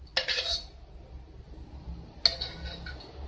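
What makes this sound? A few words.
spoon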